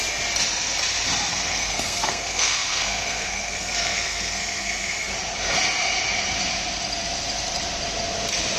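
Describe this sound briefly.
Automatic pipe drilling machine running.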